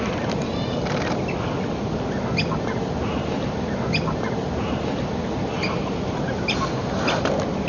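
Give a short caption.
Waterbirds calling.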